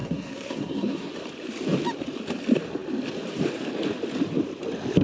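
Water splashing irregularly as a large Pacific halibut thrashes at the surface alongside the boat while it is brought to the net.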